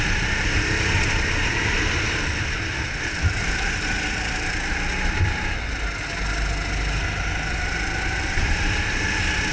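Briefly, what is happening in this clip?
Go-kart engine heard from the kart's own onboard camera at racing speed, its pitch rising and falling as the kart speeds up and slows through the corners, over a steady rush of wind and tyre noise.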